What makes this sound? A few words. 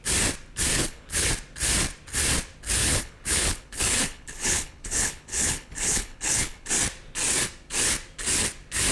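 brush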